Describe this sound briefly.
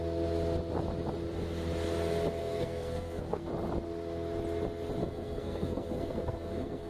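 Outboard motor running at a steady cruising speed, pushing a small open boat along, with wind on the microphone.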